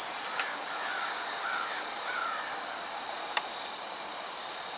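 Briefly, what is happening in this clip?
Dusk insect chorus of crickets: a steady, unbroken high-pitched drone.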